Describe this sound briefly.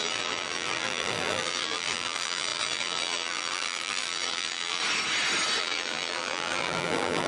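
Loaded freight wagons rolling steadily past on curved track, with a continuous rumble and rattle of wheels and couplings overlaid by layered high-pitched wheel squeal.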